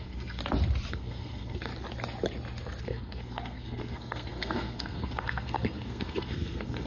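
Dogs licking and lapping ice cream from cups: irregular small wet smacks and clicks over a low steady hum.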